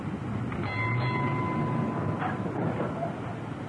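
A car engine running as the car drives up and stops, with a steady high whine for about a second and a half. A couple of sharp clicks follow as the car door is opened.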